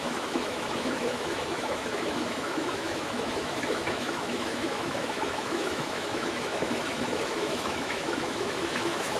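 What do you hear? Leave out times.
A creek running: a steady rush of flowing water.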